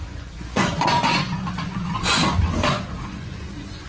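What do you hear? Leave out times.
Brass kitchen utensils being handled, clinking and knocking against each other in irregular clusters. A few strikes leave a brief metallic ring.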